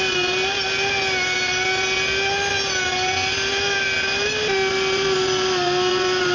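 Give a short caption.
Table-mounted router running at high speed with a steady whine as boards are fed past the bit to cut panel grooves. The pitch drops and wavers under load during each pass, four passes in all, and rises back to a steady pitch between them.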